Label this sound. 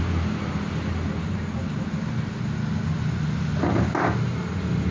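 rumble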